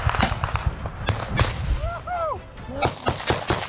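Close-range gunfire in a trench firefight: sharp single shots and bangs at irregular gaps, a quick cluster of four near the end, over a low rumble. A short shouted voice cuts in about halfway.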